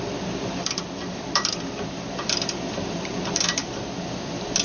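Wrench tightening the bolts of a steel bracket on a trailer bumper: short, sharp metal clicks, a quick pair about once a second, five times, over a steady low background noise.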